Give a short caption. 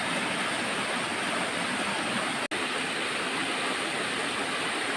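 Small mountain waterfall cascading over rocks into a pool: a steady rush of water.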